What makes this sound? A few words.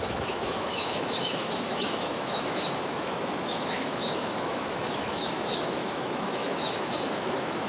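outdoor ambience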